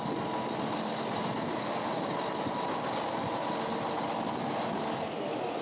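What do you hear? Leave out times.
1999 Mack RD688S tri-axle dump truck's diesel engine running steadily as the dump body is raised.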